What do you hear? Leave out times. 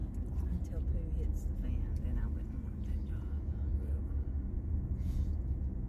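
Steady low rumble of a car's engine and tyres on a paved road, heard from inside the cabin while driving.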